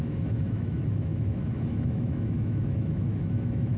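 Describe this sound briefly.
Cabin noise of a jet airliner climbing after takeoff: a steady deep rumble from the wing-mounted turbofan engines and the rushing air, with a thin hum holding one pitch above it.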